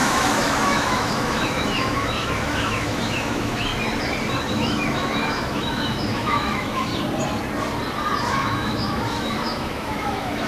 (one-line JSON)
{"title": "Katamon, Jerusalem, Israel - School and birds", "date": "2015-03-11 13:00:00", "description": "Elementary school recess, passing traffic, overhead jet, birds (swifts, sparrows, and blackbirds among others)", "latitude": "31.77", "longitude": "35.21", "altitude": "754", "timezone": "Asia/Jerusalem"}